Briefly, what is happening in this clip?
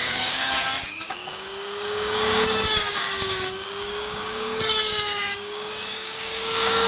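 Handheld rotary tool with a thin cut-off wheel grinding into the sheet-metal fender to trim the snorkel hole: a high whine with a grinding rasp, its pitch sagging as the wheel bites under load.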